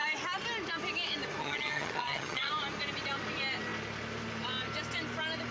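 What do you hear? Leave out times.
Kubota tractor's diesel engine running steadily, heard from inside the cab.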